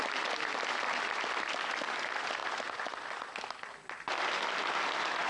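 Large audience applauding: the dense clatter of many hands clapping, dipping briefly about four seconds in.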